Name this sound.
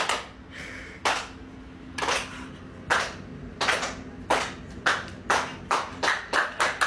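clapping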